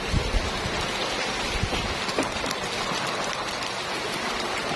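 A mass of small fish thrashing and splashing in a fishing net, a steady pattering hiss of water with scattered small ticks.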